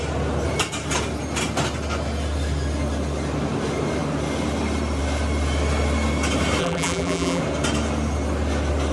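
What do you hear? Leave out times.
Steady rumble of factory machinery with a constant low hum.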